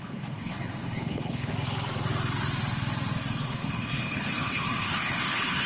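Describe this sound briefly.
A motor vehicle passing by.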